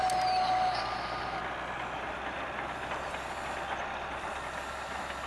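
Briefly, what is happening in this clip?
Battery-powered remote-control toy excavator running its small electric motors and plastic gears: a steady whirring buzz.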